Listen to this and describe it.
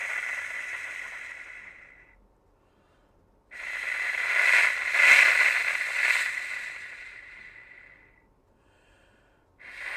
Soundscapes > Nature
WINDDsgn-Blue Snowball Microphone, CU Gusts, Acme Windmaster Nicholas Judy TDC
Wind gusts. Simulated using an Acme Windmaster.
acme-windmaster, gust, wind